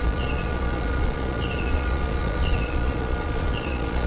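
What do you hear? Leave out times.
Rabbits chewing leafy greens, faint crunching over a steady low hum.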